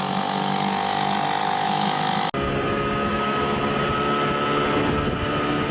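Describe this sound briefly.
Outboard motors running under way on the water, in three clips cut together.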